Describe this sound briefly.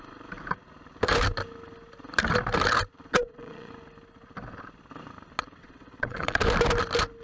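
Trail motorbike engine running steadily while riding a rough, overgrown lane, broken by repeated sharp knocks, clatters and scrapes.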